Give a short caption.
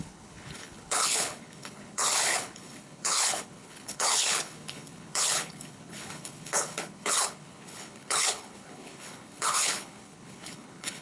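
Metal spoon clinking and scraping against a stainless steel bowl as bread pieces are tossed and mixed in it.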